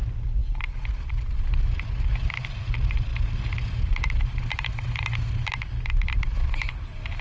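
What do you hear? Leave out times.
Wind buffeting the microphone high up on a parasail: a heavy, uneven low rumble with frequent sharp knocks and crackles from the mic being jostled.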